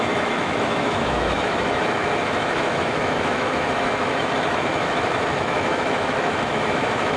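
Vertical milling machine running, its 3/4-inch end mill roughing a groove in a metal part while the table feeds back and forth: a steady machine whir with cutting noise. The sound is sped up four times along with the footage.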